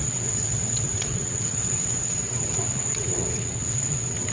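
A steady high-pitched insect drone, from crickets or cicadas in the riverside vegetation, holding one unbroken note, with a few faint clicks over it.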